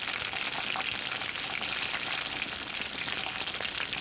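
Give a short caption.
Raw beef burger patty sizzling on a hot flat-top griddle: a steady hiss of frying fat, dotted with small crackles and pops.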